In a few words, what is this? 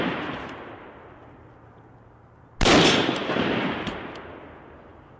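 rifle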